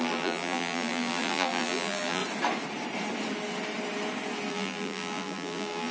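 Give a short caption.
JCB JS215 tracked excavator's diesel engine running steadily under load with its hydraulics working as the bucket digs in a trench.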